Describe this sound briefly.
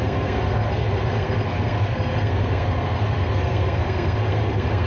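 Cummins ISL9 diesel engine of a 2011 NABI 40-SFW transit bus, heard from on board, running steadily with a low drone.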